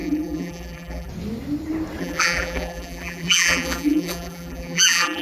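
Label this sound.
pigeon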